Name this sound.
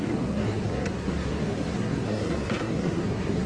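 boat engine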